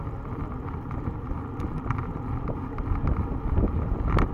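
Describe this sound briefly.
Wind rushing over a bike-mounted camera's microphone while cycling at about 25 km/h, with road rumble and a few sharp rattles as the bike goes over bumps.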